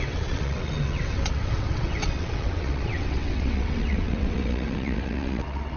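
City street traffic noise: a steady low rumble of passing cars and buses, with two sharp clicks about a second and a half and two seconds in, and a few faint short chirps.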